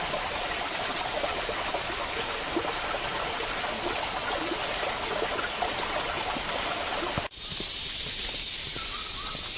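Tropical rainforest ambience: a steady high-pitched insect chorus over a hiss of running water. About seven and a half seconds in it cuts abruptly to a different, thinner high-pitched insect chorus.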